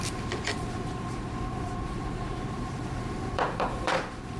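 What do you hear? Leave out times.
Small tools and plastic phone parts clicking and tapping as a smartphone is taken apart by hand.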